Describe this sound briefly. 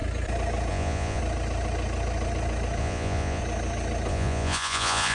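A car's engine runs slowly while its tyre rolls over a plastic toy helicopter, which cracks and crunches loudly as it breaks.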